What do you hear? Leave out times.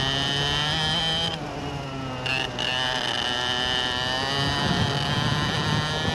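A motor vehicle's engine running, its pitch repeatedly climbing and levelling off as it accelerates, with a few short breaks where the sound drops back.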